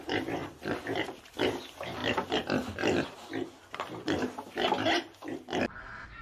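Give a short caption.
A series of different animal calls, one clip after another.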